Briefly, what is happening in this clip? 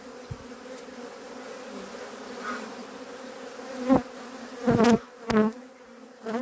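Honeybees buzzing in a steady hum around an open hive whose frames are being inspected.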